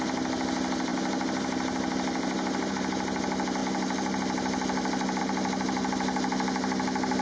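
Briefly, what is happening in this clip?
Small stationary engine running steadily, driving a posho mill that grinds grain into flour.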